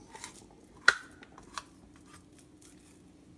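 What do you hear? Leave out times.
Kitchen knife filleting a morwong: short scraping, tearing strokes as the blade slices along the backbone and rib bones, with scattered sharp clicks and taps.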